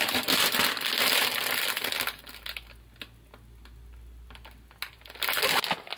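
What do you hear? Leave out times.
Kitchen handling sounds: a couple of light knocks.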